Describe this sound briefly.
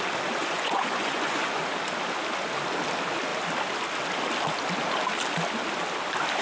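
A shallow, rocky river rushing steadily over stones.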